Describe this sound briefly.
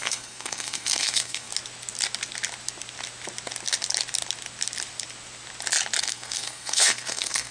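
Trading-card box wrapping and foil card packs being torn open and handled by hand.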